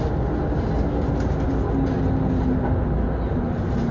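E231-series electric train heard from the driver's cab as it slows along a station platform: a steady running rumble with a single motor whine falling slowly in pitch under braking.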